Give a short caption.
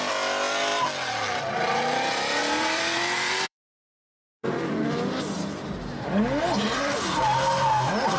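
Drift cars sliding sideways with tyres screeching, their engines revving up and down under changing throttle.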